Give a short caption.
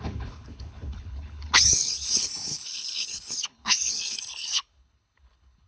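Long-tailed macaque screaming.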